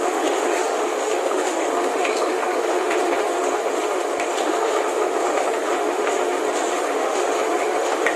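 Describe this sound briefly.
Thin potato slices deep-frying in hot oil in a steel pot.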